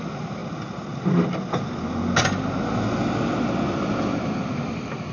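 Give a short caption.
JCB backhoe loader's diesel engine running under working load, its note swelling and sagging repeatedly as the digging hydraulics are worked.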